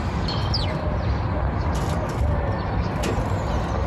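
Outdoor background with a steady low rumble, with a few faint bird chirps about half a second to a second in and a couple of soft clicks near the middle.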